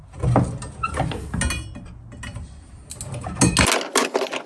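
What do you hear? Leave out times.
Scrap brass-and-copper TXV valves, copper tubing and steel pliers clinking and clicking as they are handled and set down on a wooden floor, in irregular sharp knocks.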